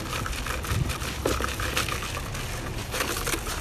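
Footsteps crunching on a leafy dirt trail: irregular crackles and crinkles, with a low thump about a second in.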